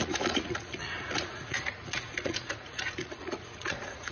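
Irregular plastic clicks and knocks as the wiring grommet and plastic ECU box are pulled and worked loose by hand, with a quick cluster of clicks right at the start.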